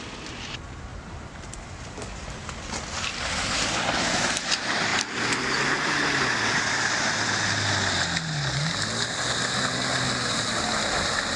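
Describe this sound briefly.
Jeep Wrangler engine revving up and down as it drives through mud. Its tyres churn and splatter mud, with scattered crackling and clicks.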